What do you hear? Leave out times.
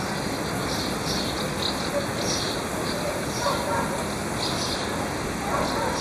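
Outdoor ambience: short high-pitched chirps repeating irregularly over a steady hiss, with faint distant voices.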